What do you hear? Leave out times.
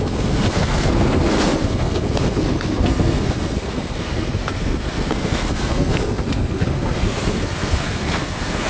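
Wind buffeting the microphone over the steady rush of sea water along a sailing yacht's hull as it sails through choppy water.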